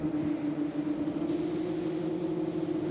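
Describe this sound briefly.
ZMR250 mini quadcopter's brushless motors and propellers whining under wind hiss.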